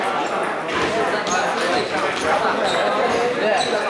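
Table tennis balls clicking irregularly off tables and bats across a table tennis hall, over a bed of chattering voices.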